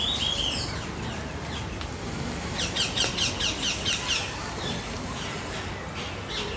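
A bird calling: a brief high call just after the start, then two runs of quick, high, repeated notes at about six a second, the first about two and a half seconds in and the second near the end.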